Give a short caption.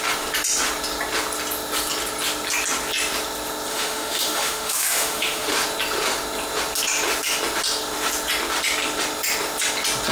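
Close-up eating sounds: wet chewing and lip smacks, heard as many short irregular smacks and clicks, over a steady faint hum.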